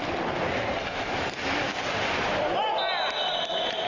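Live game sound from a bandy match on an indoor rink: players calling out, with scraping and knocks of skates, sticks and ball on the ice. A few sharp knocks come near the end.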